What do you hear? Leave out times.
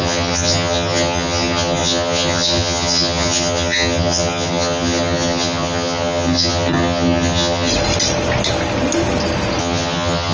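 Hot oil bubbling and crackling in a small kadai as a sweet rava appam deep-fries, with scattered sharp pops and the odd clink of a slotted steel spoon. The batter ball is still cooking through.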